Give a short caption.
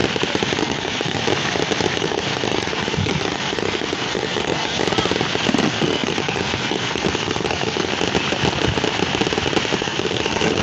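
Fireworks display.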